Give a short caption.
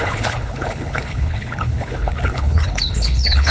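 Carp splashing at the water's surface as they crowd in for food, a steady run of small splashes and sloshing.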